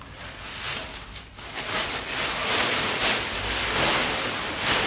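Large microfiber towel rustling as it is unrolled and shaken out, getting louder after about two seconds as the fabric is flapped open.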